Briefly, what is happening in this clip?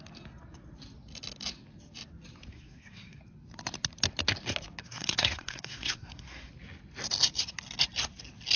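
Small knife blade scraping and shaving a dry, powdery red bar, crisp scratchy strokes in bunches with quieter pauses between.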